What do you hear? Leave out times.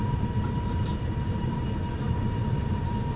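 Inside the cabin of an Airbus A321 taxiing: a steady low rumble from the wheels rolling on the taxiway and the IAE V2500 engines at low thrust.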